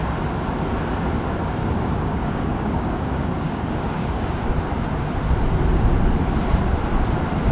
Poznan, balcony - wind arrival
strong wind over the city. a pile of papers flapping their pages and a plastic container moving in the wind.
13 April 2015, ~08:00